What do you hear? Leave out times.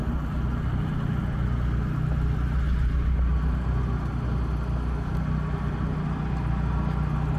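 City street traffic: cars and trucks passing and pulling away with a steady low engine rumble.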